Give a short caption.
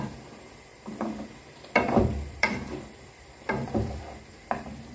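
Wooden spatula stirring chicken wings and chunks of potato and vegetables in a granite-coated frying pan.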